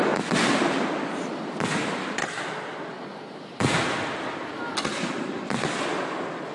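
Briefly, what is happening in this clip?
Aerial fireworks shells bursting in a show: a string of sharp bangs at irregular intervals, each trailing off in a long echo.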